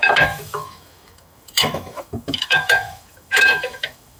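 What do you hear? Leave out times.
Metal tools and brake parts clinking and clanking during work at a car's rear brake: about seven separate metallic knocks and short rattles, some with a brief ring, coming at uneven gaps.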